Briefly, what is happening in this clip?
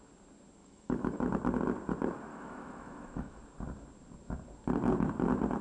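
Aerial fireworks shells bursting.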